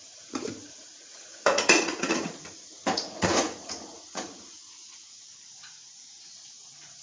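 Aluminium pressure cooker lid clanking and scraping as it is fitted and locked shut, a single clank about half a second in and then a cluster of metal clatters over the next few seconds, dying away by about four and a half seconds in.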